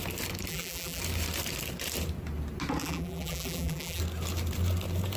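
Crinkling and rustling of something being handled off camera, with scattered small clicks, over a steady low hum.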